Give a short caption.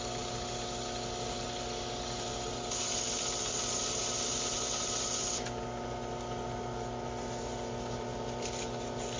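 An electric power tool's motor runs at a steady hum while metal work is pressed against it, with changing scrubbing noise that swells a few times.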